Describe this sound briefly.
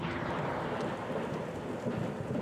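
Thunder from a nearby lightning strike: an abrupt sharp crack.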